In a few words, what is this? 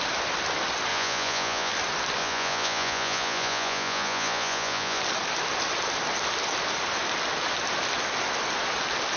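rain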